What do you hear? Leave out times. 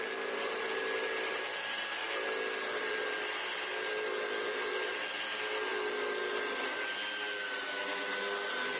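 Power tool's high-speed electric motor running steadily at full speed, a high whine over a loud hiss.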